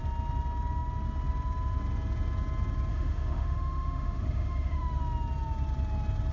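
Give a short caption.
Eurocopter AS350 B2 A-Star helicopter in flight, heard from inside the cockpit: a steady, loud drone of rotor and single turboshaft engine under several high whines.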